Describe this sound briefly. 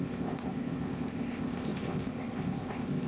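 Inside a moving Seoul Subway Line 2 train car: steady running rumble with a faint whine above it and a couple of light clicks from the track.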